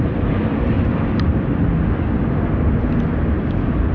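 Steady low rumbling background noise, with a few faint clicks about one and a half seconds in and again near the end.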